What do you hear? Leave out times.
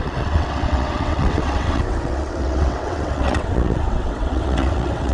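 Diesel engine of a Hyundai Robex 1300W wheeled excavator running steadily as it digs and dumps soil into a tractor trolley, with a few sharp knocks along the way.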